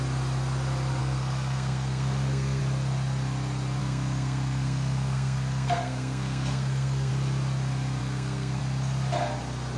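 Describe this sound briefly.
Honda GX270 single-cylinder engine of a tracked dumper running steadily as the machine crawls on its rubber tracks.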